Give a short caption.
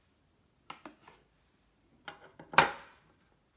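Steel spade drill bits being set one by one into the slots of an oak drawer. The sound is a string of separate metallic clinks and knocks, about a dozen, some with a brief ring.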